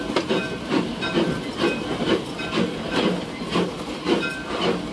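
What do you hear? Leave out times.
A 1910 Vulcan 0-4-0 steam locomotive running, heard from inside its cab.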